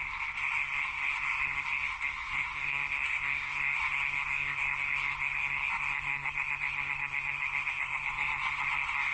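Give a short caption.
Loud chorus of male European tree frogs (Hyla arborea), many calling at once in a dense, unbroken rapid rattle.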